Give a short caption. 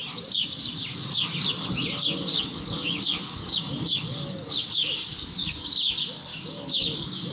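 Outdoor birdsong.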